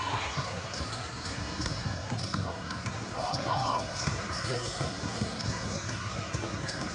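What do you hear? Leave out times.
A basketball bouncing on a hardwood gym floor during play, amid scattered shouts and chatter from players and spectators.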